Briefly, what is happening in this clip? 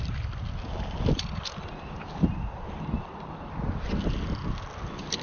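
Wind buffeting the action-camera microphone as a continuous low rumble.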